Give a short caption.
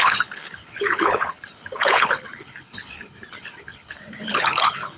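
Footsteps wading through shallow floodwater, a splash and slosh with each stride.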